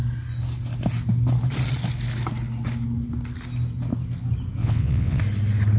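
Swiss chard leaves rustling and scattered small clicks as the leaves are handled and clipped with scissors, over a steady low hum.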